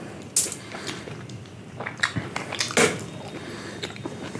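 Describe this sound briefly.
A person eating momos close to the microphone: quiet, irregular chewing and biting, with a few sharp clicks.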